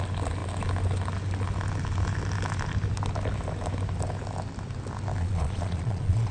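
Hot water poured slowly from a metal pot into a GSI pour-over coffee dripper, trickling through a paper filter onto coffee grounds, over a steady low rumble.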